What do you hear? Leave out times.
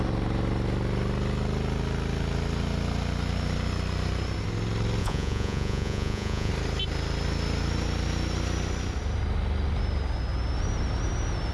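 Honda X-ADV's parallel-twin engine running while riding, with wind and road noise.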